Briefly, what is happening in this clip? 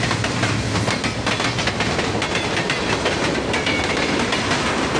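Train rolling along the track.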